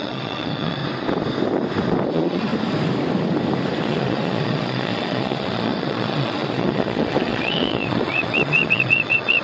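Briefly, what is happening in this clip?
Jet ski running steadily under way over open water, its engine noise mixed with water rushing along the hull.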